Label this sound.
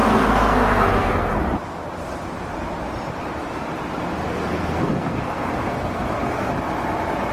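bus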